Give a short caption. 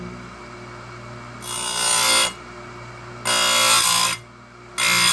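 Oregon 410-120 bench chain grinder's motor humming steadily while the grinding wheel is brought down onto the chainsaw chain's cutters.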